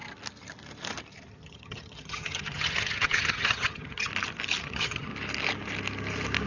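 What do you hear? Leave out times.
Rustling and crinkling handling noise with many scattered clicks.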